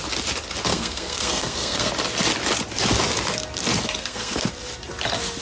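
Stack of old, dry paper envelopes and documents rustling and crinkling as gloved hands rummage through it, with irregular sharp crackles and light knocks as sheets are shifted.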